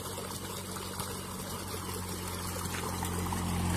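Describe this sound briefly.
Water trickling and flowing steadily.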